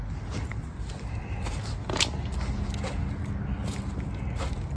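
Footsteps on dirt ground with phone handling noise over a low steady rumble, and one sharper click a little under two and a half seconds in.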